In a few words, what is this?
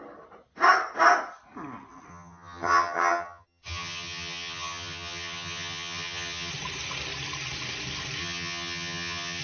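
bark, faucet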